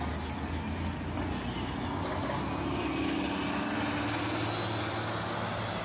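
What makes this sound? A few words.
bus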